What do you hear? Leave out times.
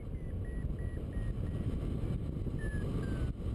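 Wind rushing over the microphone in paraglider flight, with a variometer beeping in short tones that climb and fall in pitch as the lift changes, the sound of working a thermal.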